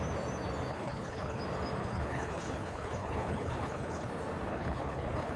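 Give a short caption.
Steady low background rumble of outdoor city ambience, with small birds chirping in short, high repeated notes.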